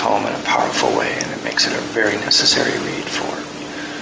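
A man speaking in an interview, his talk trailing off near the end, over a faint steady hum.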